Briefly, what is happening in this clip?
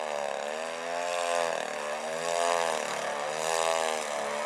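Radio-controlled CA Models Edge 540 aerobatic plane flying on its RCGF-62 two-stroke gasoline engine.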